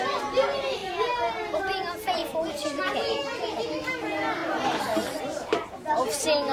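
Children talking around a table, their speech indistinct.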